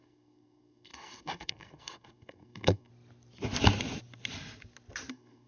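Rustling, scraping and sharp clicks close to the microphone as the recording device is handled and repositioned, over a steady low hum.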